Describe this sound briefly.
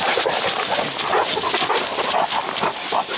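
Tracking dogs giving short whines and yips, over scattered rustling and crackling in dry grass and brush.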